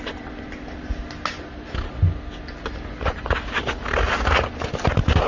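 A French bulldog puppy's claws clicking and pattering on a tile floor, with a cluster of louder knocks about four and a half seconds in.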